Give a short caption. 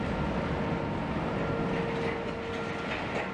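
A machine whine over a steady, loud rumble of engines.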